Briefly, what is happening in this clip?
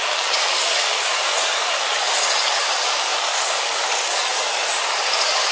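Steady soft hiss of freezing rain falling on open water and dry grass, with a few faint high chirps.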